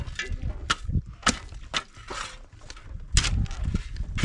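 A series of sharp knocks, about one a second, typical of blows struck during construction work. A low rumble comes in about halfway through.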